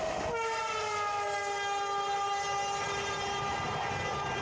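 Train horn sounding one long, loud multi-note blast: a second chord comes in about half a second in, dips slightly in pitch and then holds, its lowest note dropping out near the end, over the running noise of the train.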